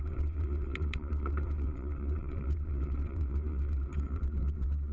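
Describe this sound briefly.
Mountain bike ridden fast over a dirt forest trail: a steady low rumble of wind buffeting and tyre noise.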